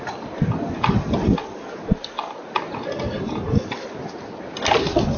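Folding bicycle rattling and clicking as it rides along a paved bike path, in irregular knocks; the sharpest knock comes about four and a half seconds in.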